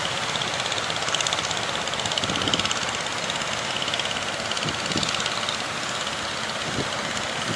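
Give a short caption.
Steady rush of surf breaking on the shore, with wind buffeting the microphone in irregular low thumps.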